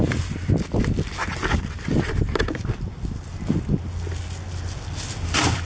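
Footsteps and handling noise from a handheld camera carried while walking, a series of light knocks and rustles. A single sharp, loud clack comes near the end.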